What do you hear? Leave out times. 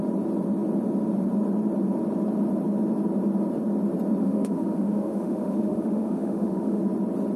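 Let L-410 UVP-E20 turboprop engine and propeller heard from inside the cabin while taxiing at low power: a steady, loud drone with a strong low hum.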